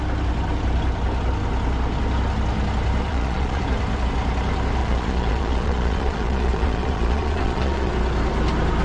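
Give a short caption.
Diesel engine of an International Transtar cabover truck idling, a steady even drone as the truck creeps slowly into its parking spot.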